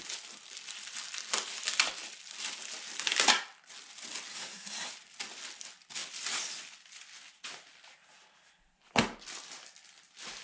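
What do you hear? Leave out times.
Packaging crinkling and rustling as a bag accessory is unwrapped and handled, with a few sharp knocks.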